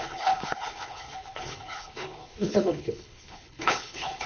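Mustard seeds sizzling in hot coconut oil in a nonstick frying pan, with scattered sharp clicks and pops. A wooden spatula stirs and scrapes the pan; the loudest clicks come about three and a half seconds in.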